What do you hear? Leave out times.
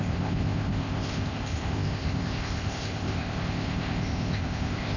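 Autorack freight train rolling past.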